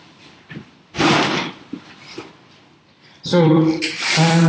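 Speech: a man's voice talking briefly near the end, after a short burst of noise about a second in.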